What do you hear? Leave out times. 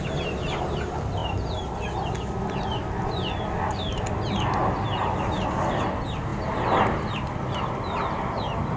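Birds chirping steadily.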